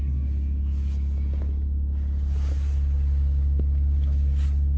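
2020 Jeep Cherokee Trailhawk's engine and exhaust running at a standstill, a loud, steady, deep drone heard inside the cabin that gets a little louder about three seconds in. The muffler is loud because it needs an adjustment, on a used vehicle that has not yet been safety-inspected.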